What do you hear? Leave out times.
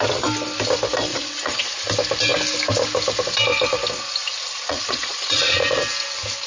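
Chopped onion and garlic sizzling in hot olive oil in a stainless steel pot, stirred with a spoon that knocks and scrapes against the pot many times.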